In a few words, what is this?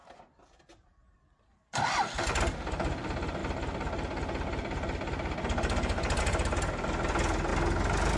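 tractor engine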